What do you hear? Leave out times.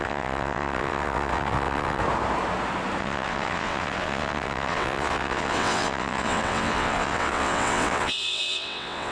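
A Bogestra light-rail car (Duewag Stadtbahnwagen B) approaching the platform round a curve, with loud, steady running noise.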